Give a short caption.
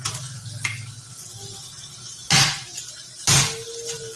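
Meat cleaver chopping a raw whole chicken into pieces on a wooden chopping board.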